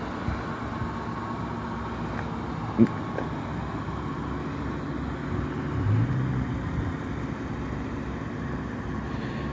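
Steady background hum of motor vehicles, with a brief knock about two and a half seconds in.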